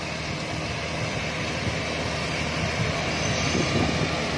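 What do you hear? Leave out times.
Hitachi hydraulic excavator's diesel engine running steadily under load as it works the boom and bucket.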